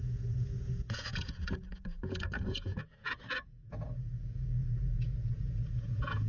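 Boat motor running steadily with a low hum. About half a second in, a cluster of sharp clicks and knocks lasts a few seconds.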